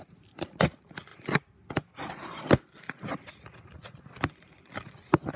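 Hands working at a heavily taped cardboard package: irregular sharp clicks, scrapes and crackles of packing tape and cardboard being picked and pulled at.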